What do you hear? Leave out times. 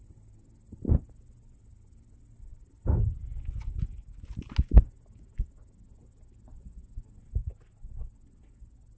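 Crickets chirping steadily.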